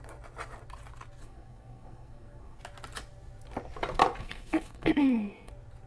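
Oracle cards being handled and laid down on a tabletop: a scatter of soft clicks, taps and rustles, busiest and loudest about four to five and a half seconds in, with a short falling squeak near the end.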